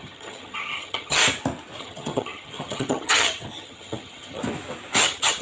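Sheets of red paper rustling and flapping as they are folded and handled by hand, with three short, loud rustles about two seconds apart and quieter handling noise between.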